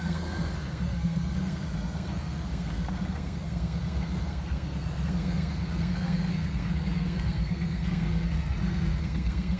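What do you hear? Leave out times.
Chevrolet 350 cubic-inch V8 idling steadily, a deep even rumble.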